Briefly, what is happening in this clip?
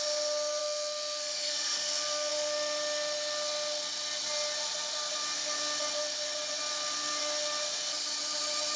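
CNC router spindle running with a steady high whine while its bit carves curved grooves into a wooden panel, over a hiss of wood being cut.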